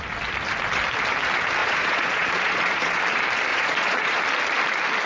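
Studio audience applauding, many hands clapping at once. It starts suddenly and swells over the first second or so, then holds steady.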